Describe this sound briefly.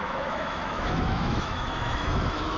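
Surron electric dirt bike under way.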